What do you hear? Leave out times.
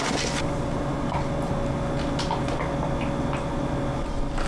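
Kitchen handling noise as containers and lids are picked up and set down while a cabbage dish is topped with hemp seeds and dressing. There are a few sharp knocks and clicks.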